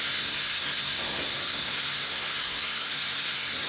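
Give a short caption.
Vacuum frying machine running with a loud, steady hiss.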